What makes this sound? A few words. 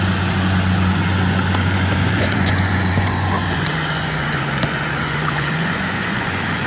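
motor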